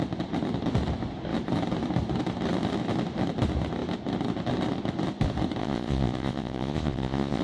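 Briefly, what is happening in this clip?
Aerial fireworks shells bursting in a dense, unbroken barrage. The bangs run together into a steady rumble.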